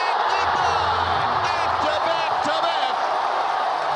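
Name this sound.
crowd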